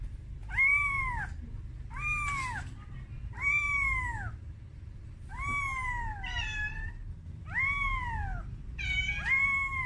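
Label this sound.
kitten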